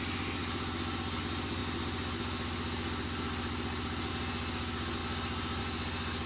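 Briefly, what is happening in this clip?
Sawmill saw machine running steadily, cutting teak boards as they are fed through. Its motor gives a constant drone, with a hiss from the blade on top.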